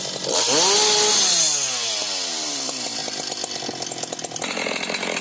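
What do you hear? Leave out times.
Stock Husqvarna 395xp two-stroke chainsaw at full throttle.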